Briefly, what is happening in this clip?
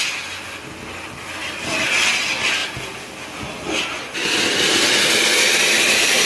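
Fireworks hissing: a ground spinner (chakri) fizzing unevenly.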